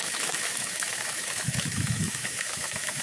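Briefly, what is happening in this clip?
A pile of dry leaves burning, crackling with many small sharp pops over a steady hiss.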